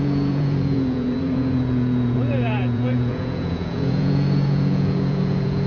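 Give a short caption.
Supercharged mini jet boat's engine running under load through rapids, its pitch stepping up and down with the throttle.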